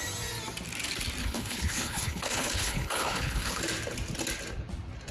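Die-cast toy cars rolling and rattling down the plastic ramps of a Hot Wheels garage playset, with a louder clatter about two seconds in.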